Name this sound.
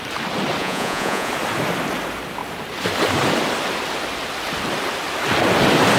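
ocean waves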